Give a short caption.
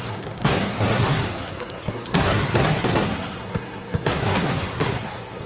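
Weco 500g consumer firework cake firing a rapid barrage: a dense stream of launch thumps and bursting, crackling stars.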